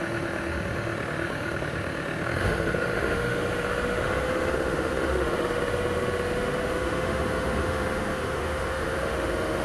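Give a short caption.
FAW 498 four-cylinder turbo diesel engine running bare on a test stand during a test run.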